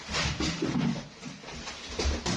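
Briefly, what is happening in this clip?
Cardboard boxes being shifted and rummaged through, with irregular knocks, scrapes and rustles.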